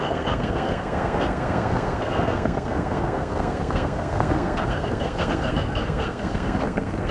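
Steady low roar of a Boeing 787's Rolls-Royce Trent 1000 jet engines as the airliner rolls along the runway, mixed with wind on the microphone.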